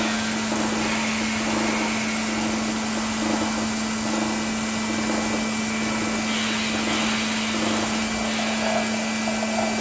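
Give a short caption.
Water-spray quench on a steel pipe induction quenching and straightening line: the quench jets hiss over the pipe while the line's machinery runs with a steady low hum.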